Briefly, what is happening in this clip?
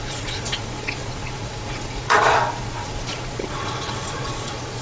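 Eating utensils clicking and tapping.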